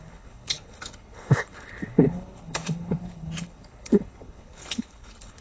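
Dry bamboo stems and twigs cracking and rustling as a person pushes through a dense thicket: a string of about seven sharp snaps, roughly one a second.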